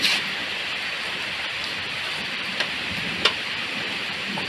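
Steady rain falling, an even hiss, with a few sharp ticks, the loudest about three and a half seconds in.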